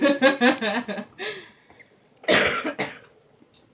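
A woman laughing in a quick run of bursts, then a single harsh cough about two and a half seconds in.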